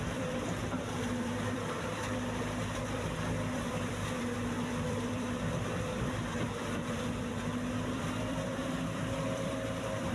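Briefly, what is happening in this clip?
JCB backhoe loader's diesel engine running at a steady pitch as the machine drives through floodwater, with water splashing and churning around it.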